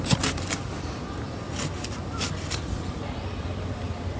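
A few faint, scattered clicks and light rustles over a low steady background, mostly in the first three seconds.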